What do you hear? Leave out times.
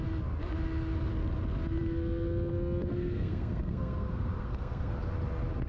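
Yamaha RZ350's two-stroke parallel-twin engine under way.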